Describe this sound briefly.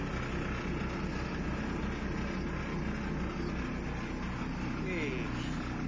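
A bus's diesel engine idling steadily, heard from inside the passenger cabin, with people's voices in the background.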